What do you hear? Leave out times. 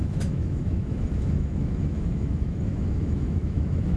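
Airbus A380 cabin noise while taxiing: a steady low rumble with no change through the stretch.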